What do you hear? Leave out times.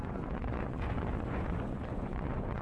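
Wind rushing steadily over the microphone of a Yamaha NMAX V2.1 scooter on the move, with the scooter's running engine and road noise underneath.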